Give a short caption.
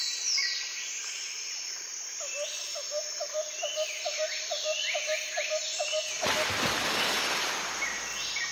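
Several birds calling: repeated short chirps and downward-sliding whistles.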